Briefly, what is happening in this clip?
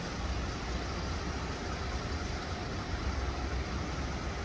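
Heavy, slow city road traffic: a steady hum of engines with a low rumble from cars, buses and trucks.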